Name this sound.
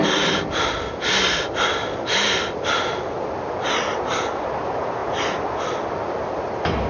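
breathing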